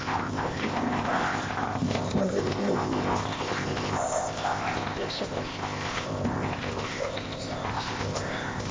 An array of banners mounted on long bamboo canes turn in the breeze.